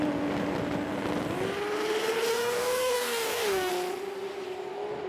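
A turbocharged 2JZ-engined drag car launching and accelerating down the strip. Its engine note climbs, drops sharply at a gear shift about three and a half seconds in, then holds steady as the car pulls away.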